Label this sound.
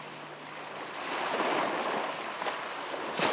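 birds and waves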